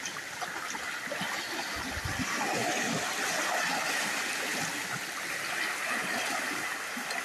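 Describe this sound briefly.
Small waves splashing and lapping in irregular surges.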